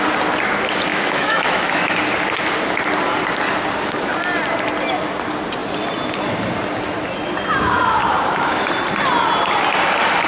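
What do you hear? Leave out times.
Busy sports-hall ambience: many voices chattering over a faint steady hum, with scattered sharp clicks of table tennis balls striking bats and tables.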